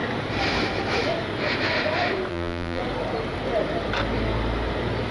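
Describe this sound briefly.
Outdoor street ambience: a steady low hum with faint voices in the background.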